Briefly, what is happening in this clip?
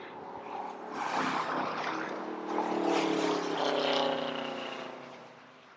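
A Pontiac Firebird race car's engine at speed, passing close by.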